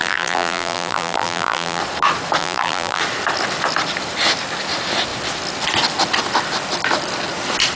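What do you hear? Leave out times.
Wooden Dog Casino treat puzzle being worked by a Doberman's nose and paw: irregular clicks and knocks of its drawers and knob locks.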